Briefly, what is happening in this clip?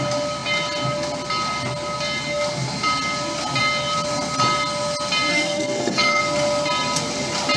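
Southern Railway 4501, a 2-8-2 Mikado steam locomotive, moving slowly at close range.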